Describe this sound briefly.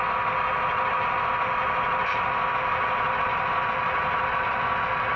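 Model diesel locomotive's sound decoder playing a steady diesel engine drone as the locomotive moves at slow switching speed.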